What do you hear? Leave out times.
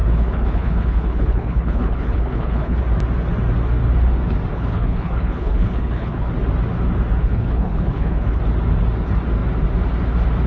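Fast-flowing muddy floodwater rushing across a road in heavy rain: a steady rushing noise with a deep rumble underneath.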